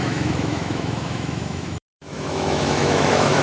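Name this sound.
ambient noise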